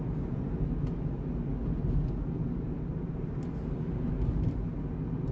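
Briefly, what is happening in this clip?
Steady low rumble of road and engine noise from a car driving at highway speed, heard from inside the cabin.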